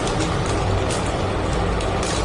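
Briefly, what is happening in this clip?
Milk being poured from a plastic pouch into a steel saucepan: a soft, steady trickle of liquid.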